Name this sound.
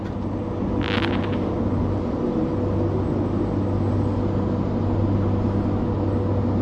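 aquarium pump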